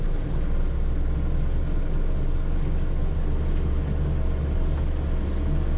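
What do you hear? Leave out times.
Heavy truck's diesel engine idling, heard from inside the cab: a steady low rumble with a constant hum.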